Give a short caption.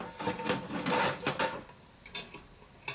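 Empty cast-iron Dutch oven being set down into a steel fire ring over charcoal briquettes: a series of metal clanks and scrapes, the first knock leaving a ringing metal tone.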